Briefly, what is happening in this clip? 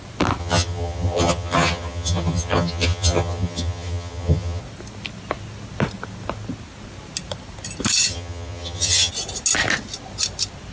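Thick slime being pressed and squished by hand in a plastic tub, giving irregular sharp pops and clicks.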